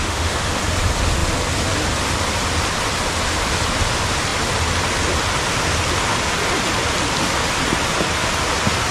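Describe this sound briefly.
Steady rush of the Grand Cascade's fountain jets and falling water at Peterhof.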